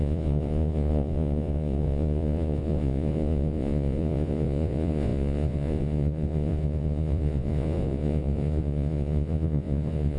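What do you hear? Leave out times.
Wind rushing over a GoPro and a sled's runners hissing on groomed snow, at about 35 km/h on a luge run.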